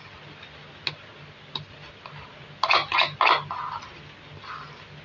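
A metal spoon clicking and scraping against plastic bowls as butter is scraped into flour. There are a few light clicks, then three louder scrapes about halfway through.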